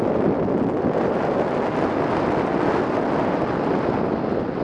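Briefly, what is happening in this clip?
Steady wind rush of airflow over the onboard camera on a 3 m radio-controlled Ka8b model glider in flight.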